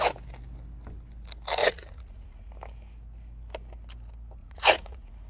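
Duct tape being pulled off its roll in three short rips while it is wound around the neck of a plastic soda bottle.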